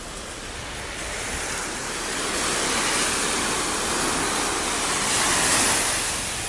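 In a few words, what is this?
ocean waves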